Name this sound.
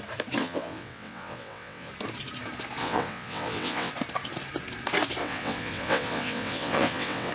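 packaging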